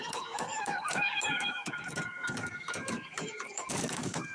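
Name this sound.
rebar tapping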